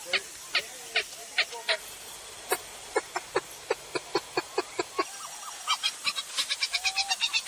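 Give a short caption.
Purple gallinule (kalim) calling.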